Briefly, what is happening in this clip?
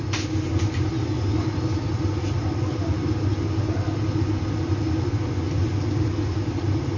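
Gas stove burner heating a covered pot of water that is not yet boiling: a steady low rumble.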